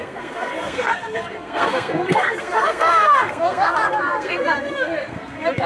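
Several voices calling out and talking over one another from spectators and players on a football pitch, loudest about halfway through with one high voice shouting.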